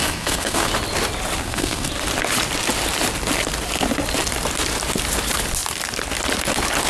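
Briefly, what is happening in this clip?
A large sheet of birch bark crackling and rustling as it is rolled up by hand, with a steady run of small crackles and scrapes.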